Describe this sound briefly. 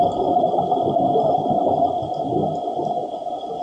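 Muffled underwater water noise heard through a camera's waterproof housing: a dense, steady rush with a faint high whine running under it.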